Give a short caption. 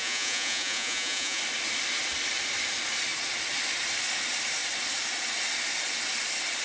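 The boiler of William Hedley's 1813 Wylam steam locomotive blowing off excess pressure: a loud, steady hiss of escaping steam, unbroken throughout, with a faint high tone held in it.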